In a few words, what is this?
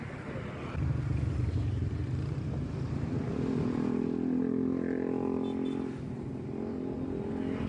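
road traffic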